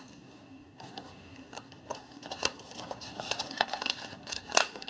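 Cardboard and plastic packaging of a die-cast toy car being opened by hand: scattered clicks and scrapes that grow busier, louder and more crinkly from about halfway.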